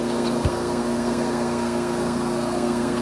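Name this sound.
machine hum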